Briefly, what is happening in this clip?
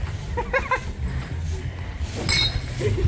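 Brief bursts of people's voices outdoors: short calls and laughter.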